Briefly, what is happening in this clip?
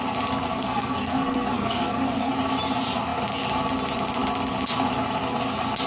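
Homemade Van de Graaff generator running.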